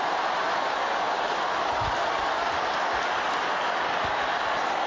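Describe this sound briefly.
A congregation praying aloud all at once, many voices blending into one steady, dense roar in which no single voice stands out, with a few low thumps.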